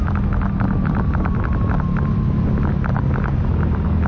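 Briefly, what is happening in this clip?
Motor scooter's small engine running under way, its pitch stepping up and down with speed, with a steady rattle of short knocks from a loosely mounted camera shaking on the scooter.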